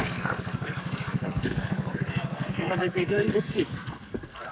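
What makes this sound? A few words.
boat motor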